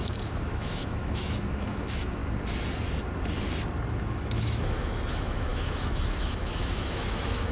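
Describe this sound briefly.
Aerosol spray-paint can spraying graffiti paint onto a wall.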